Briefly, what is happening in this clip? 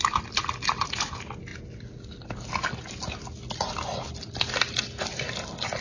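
A pit bull biting and chewing a hand-held piece of raw meat.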